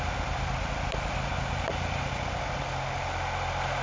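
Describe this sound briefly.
Farm tractor engines running steadily as they pull ploughs through a field, a continuous low drone. Four short, sharp clicks cut through it.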